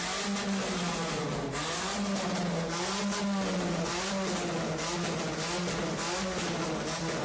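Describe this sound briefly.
Opel Kadett's engine revved up and down over and over at a standstill, with rapid sharp pops and cracks from deliberately provoked backfires in the exhaust. Extremely loud.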